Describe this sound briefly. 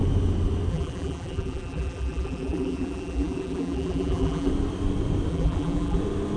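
Triumph Tiger 800's three-cylinder engine running on the move, its revs rising and falling through the bends, with wind rush on the microphone.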